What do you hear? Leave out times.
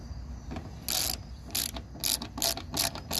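Hand ratchet wrench clicking as it snugs down a bolt of a steel door-latch striker plate. A few faint clicks come early.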